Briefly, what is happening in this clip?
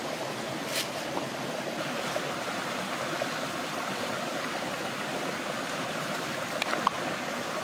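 Steady rushing of a shallow stream.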